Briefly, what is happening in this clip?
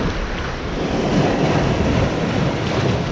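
Sea surf breaking and washing among rocks, with strong wind buffeting the microphone.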